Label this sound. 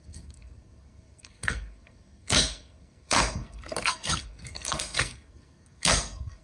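slime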